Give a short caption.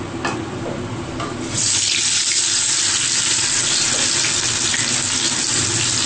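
Beef chapli kabab patty sizzling in hot oil in a frying pan as it starts to fry.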